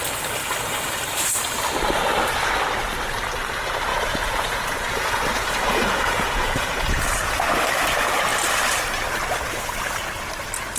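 A school of pangasius catfish splashing and churning at the pond surface as they feed on thrown feed pellets: a steady watery rush with a few sharper splashes.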